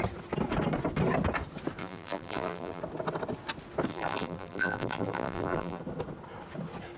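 Irregular clinks, clicks and knocks of a metal roof-rack bracket and its bolts being handled and positioned against a Jeep hard top. It is busiest in the first couple of seconds.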